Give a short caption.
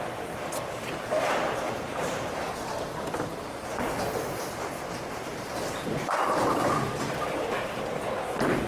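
Busy bowling-alley ambience: background voices in a large echoing hall, with repeated thuds and crashes from balls and pins on nearby lanes.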